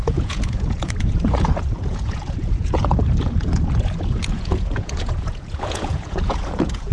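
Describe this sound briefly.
Wind buffeting the microphone and water slapping against a jet ski's hull at sea, with scattered small knocks.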